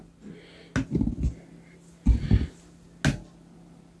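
A few small clicks and soft knocks of handling noise: a sharp click about a second in, soft knocks just after it and again past the middle, and another sharp click near the end.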